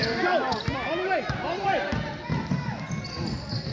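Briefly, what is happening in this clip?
A basketball dribbled on a hardwood gym floor, its bounces mixed with the shouts and chatter of players and spectators throughout.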